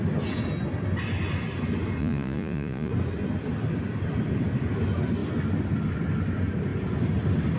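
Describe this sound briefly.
Freight train of covered hopper cars rolling past at close range: a loud, steady rumble of steel wheels on rail.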